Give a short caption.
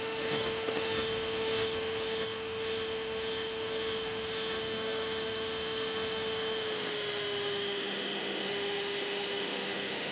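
Electric hand mixer running at its top speed, beaters whipping cream: a steady motor whine with a hiss.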